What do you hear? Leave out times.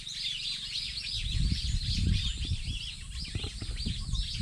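A chorus of many wild birds chirping and twittering without pause.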